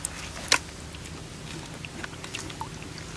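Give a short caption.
Wet squelching of hands working in shallow mud and water, with scattered sharp little clicks.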